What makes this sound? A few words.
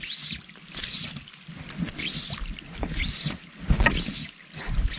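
water splashing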